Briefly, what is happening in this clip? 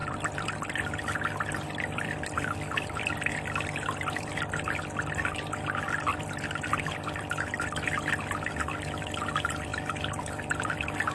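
Water trickling and splashing into a fish tank, a dense steady patter of small drops and bubbles, with a steady low hum underneath.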